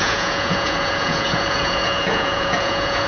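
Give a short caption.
Steady din of meat-processing plant machinery, with steady tones and scattered sharp clicks and knocks.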